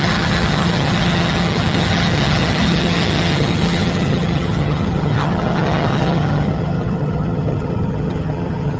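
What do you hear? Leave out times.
Belanger Vector in-bay automatic car wash spraying water over the car, heard muffled from inside the cabin over a steady low hum.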